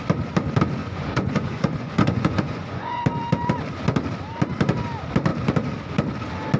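Vedikkettu fireworks display: a fast, irregular barrage of sharp bangs and cracks, several a second, with two short whistle-like tones about halfway through.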